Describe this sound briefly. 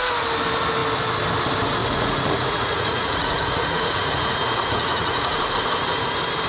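Bosch GSB 185-LI 18 V cordless drill driver in first gear, boring a 32 mm spade bit through pine.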